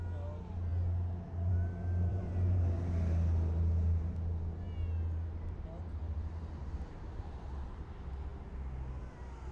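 Domestic cat meowing faintly a few times over a low steady rumble that swells between about a half and four seconds in.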